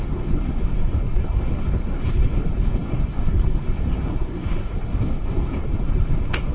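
Soft rubbing and scratching of yarn being drawn over a crochet hook as half double crochet stitches are worked, with a few faint clicks spread through.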